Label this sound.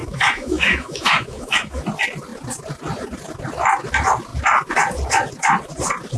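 hand-tightened bolts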